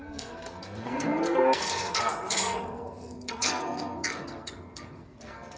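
Heifers mooing: one call rising in pitch over the first two seconds. Then a clatter of sharp knocks and rattles that fades toward the end.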